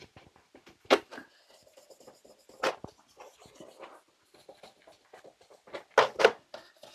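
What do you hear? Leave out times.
A cloth rubbing polish over a clear plastic pinball cover to buff out scratches. Scattered sharp clicks and knocks as the plastic is handled.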